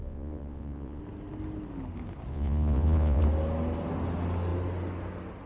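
A car drives past on a wet road. Its engine note rises as it accelerates, and the sound grows loudest about three seconds in, with tyre hiss on the wet asphalt, then eases off.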